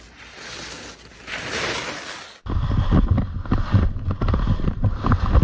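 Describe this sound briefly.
Skis scraping over packed snow.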